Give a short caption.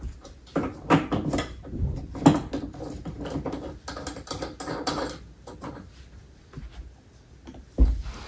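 Plastic parts of a kids' ride-on car being handled and fitted together during assembly: irregular clicks, knocks and light rattles.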